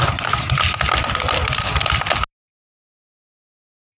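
A small group of young children clapping, with many uneven claps, that cuts off suddenly about two and a half seconds in.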